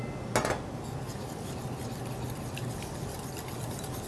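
Small wire whisk stirring mayonnaise and ponzu in a stainless steel bowl: faint light ticks of the wires against the bowl, with one sharper click about half a second in, over a steady low hum.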